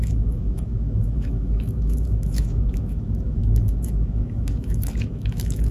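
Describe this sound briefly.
Clear slime mixed with lipstick being squeezed and kneaded by hand: a continuous stream of irregular sticky clicks and squelches.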